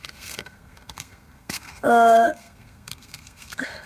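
Baseball cards being handled and flipped through, making scattered light clicks and taps. About two seconds in, a short held voice sound, a steady-pitched 'mmm', is the loudest thing.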